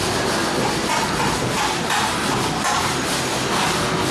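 A hand mixing sticky, shaggy bread dough in a glass bowl, with a few sharp knocks against the bowl around the middle, over a steady background hiss.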